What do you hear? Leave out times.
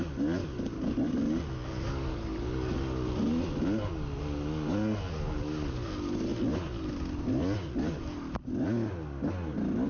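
Two-stroke dirt bike engine on a woods trail ride, revving up and down constantly through gear and throttle changes.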